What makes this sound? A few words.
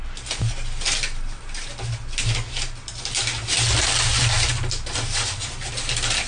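paper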